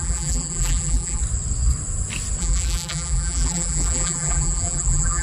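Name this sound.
insects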